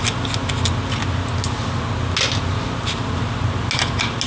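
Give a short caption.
Irregular small clicks and ticks of a precision screwdriver working tiny Torx T5 screws out of a VR headset's motherboard and the screws being handled, some in quick clusters, over a steady low hum.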